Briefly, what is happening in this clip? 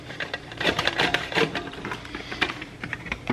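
Plastic clicks and knocks from a guillotine-style plastic bagel slicer being worked on a soft bun.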